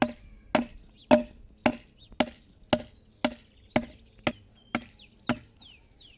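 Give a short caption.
Chopping blows of a steel blade into a squared wooden log, hewing an ox-cart axle by hand.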